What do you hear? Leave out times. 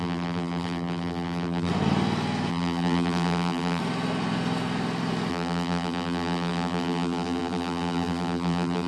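Craftsman riding lawn tractor's engine running steadily as it drives across a lawn.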